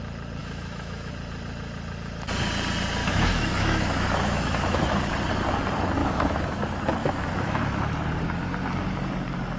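A vehicle engine running at idle, steady for about two and a half seconds. Then the sound suddenly grows louder and rougher, with a rushing hiss over the engine hum.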